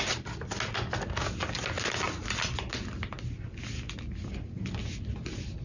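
Sheet of paper being folded by hand: crinkling and rustling with sharp crackles as creases are made, thinning to faint rustles about two and a half seconds in as the folded paper is pressed flat on a table.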